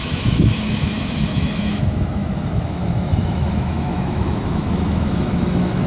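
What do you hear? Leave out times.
Alstom Coradia LINT diesel multiple unit running into the station and past along the platform, its engine and wheels making a steady rumble.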